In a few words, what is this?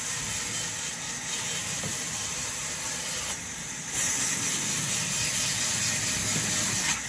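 band saw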